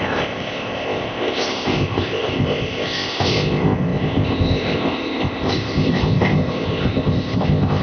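Indian Railways express train coaches running along the track, heard close up from the coach doorway: a steady loud rumble of wheels on rail with clicks as the wheels pass over rail joints.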